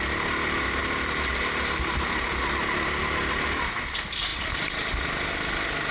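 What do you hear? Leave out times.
Go-kart engine running under load, heard from a camera mounted on the kart, its pitch rising and falling as the driver accelerates out of corners and eases off into them. The sound cuts out for an instant a few times.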